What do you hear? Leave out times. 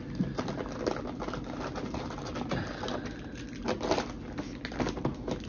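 Plastic snack wrappers crinkling and crackling as they are handled, in irregular bursts.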